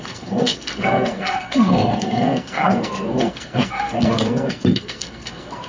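Oyster shells clicking and scraping as they are handled and pried open, with one sharp click a little past four seconds in, over short whining, pitched vocal sounds that come and go.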